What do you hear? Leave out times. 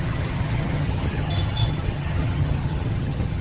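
Steady street background noise with a low rumble of road traffic.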